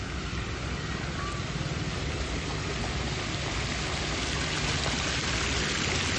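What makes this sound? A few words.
fountain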